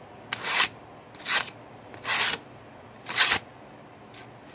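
A sharp chainsaw-chain Damascus steel dagger slicing through a sheet of paper in four quick strokes, about one a second, each a short hissing cut: a test of the freshly sharpened edge.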